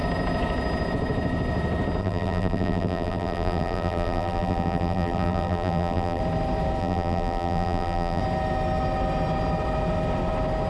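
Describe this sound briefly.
Bell 206 JetRanger helicopter heard from inside the cockpit in flight: its Allison 250 turboshaft engine and rotors make a steady loud rumble under a turbine whine of several high tones, and the main tone wavers slightly in pitch now and then.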